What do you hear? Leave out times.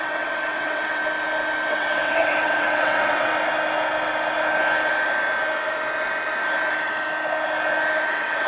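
Handheld heat gun blowing hot air to dry wet paint.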